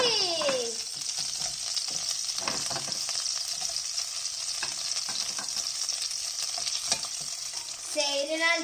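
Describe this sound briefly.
Hot olive oil sizzling steadily in a wok as king prawns and chili fry, with scattered clicks of tongs against the pan.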